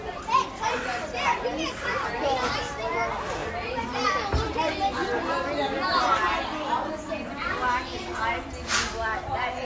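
Several children talking over one another in an indistinct chatter of young voices, with a brief sharp click near the end.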